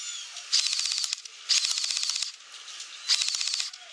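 Tokyo Marui VZ61 Scorpion airsoft electric machine pistol firing three short full-auto bursts, each a rapid clatter of shots, at a rate of fire of about 16 rounds a second.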